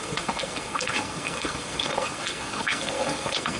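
People eating rice by hand from metal plates: faint, irregular small clicks and scrapes of fingers and food against the plates, with chewing.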